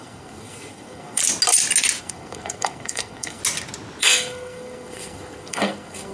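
Steel locking pliers clamping and working a seized, torch-heated threaded stud on the engine: a quick flurry of sharp metal clicks and snaps about a second in, then scattered clicks. One louder snap with a brief metallic ring comes about halfway through, and a few lighter clicks near the end.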